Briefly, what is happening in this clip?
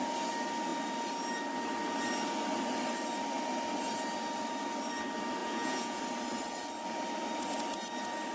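CNC router spindle cutting a wooden block: a steady high whine over the noise of the cut.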